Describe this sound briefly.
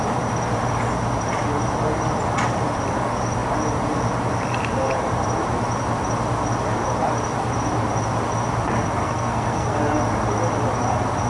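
Cricket chirping steadily, a high note pulsing evenly, over a steady low hum and background hiss.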